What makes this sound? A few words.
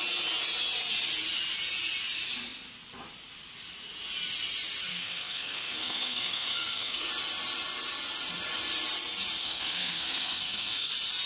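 ratchet wrench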